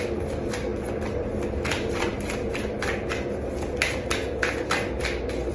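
A tarot deck being shuffled by hand: a steady, quick run of soft card flicks, about five or six a second.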